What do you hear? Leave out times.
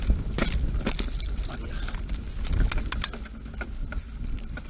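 Mountain bike ridden over a rough dirt track, heard from a camera on the rider: a steady rumble of wind and ground vibration, with frequent sharp clicks and rattles from the bike jolting over bumps.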